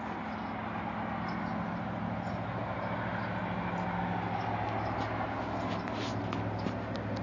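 Steady low mechanical hum under a rushing noise that swells through the middle and eases off, like passing traffic, with a few light clicks near the end.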